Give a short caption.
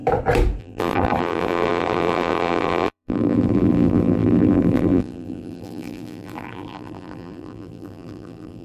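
Dishes and utensils knocking and clinking, with three stretches of steady hissing noise that begin and end abruptly.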